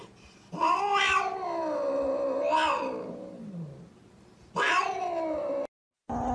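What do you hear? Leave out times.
A cat yowling: three long, wavering calls that rise and fall in pitch, the third shorter than the first two.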